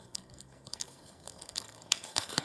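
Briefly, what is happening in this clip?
Cardboard takeaway food box being handled, its lid flaps lifted and folded: scattered rustles and small clicks.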